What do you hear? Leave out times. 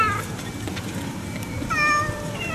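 Stray cats meowing.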